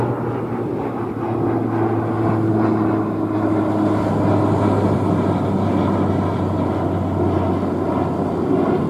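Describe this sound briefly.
An airliner passing over, its engine drone slowly falling in pitch, above the steady wash of breaking surf.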